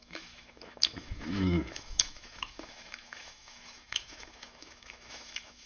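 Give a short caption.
Close-up chewing and crunching of a bite of rotisserie chicken topped with crisped cheese and Frank's hot sauce, with many small crackles and clicks.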